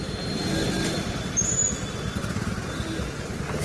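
Steady low rumble of motor vehicle engines and street traffic, from a scooter and passing motorcycles at a roadside.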